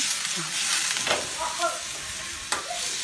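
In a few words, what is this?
frying food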